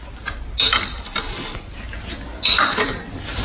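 Scattered sharp metallic clicks and taps of hand tools on the bolts of a Unimog 404 clutch pressure plate as it is bolted to the flywheel, with two stronger clicks about a second in and near three seconds and light ticking between.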